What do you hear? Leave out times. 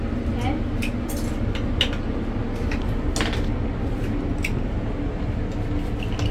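Loose plastic Lego bricks clicking and clattering as a child picks through and handles them; irregular scattered clicks.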